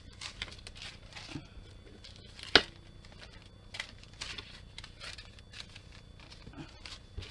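Small plastic bags of diamond-painting drills rustling and crinkling as they are handled, with one sharp click about two and a half seconds in.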